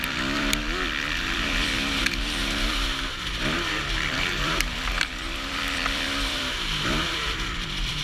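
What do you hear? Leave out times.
Kawasaki KX450F single-cylinder four-stroke motocross engine revving up and falling back again and again as the rider accelerates, shifts and backs off around a dirt track, heard up close from the rider's helmet camera with a steady rush of wind.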